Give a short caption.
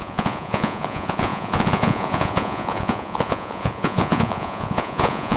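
Aerial fireworks display with many shells bursting in rapid succession.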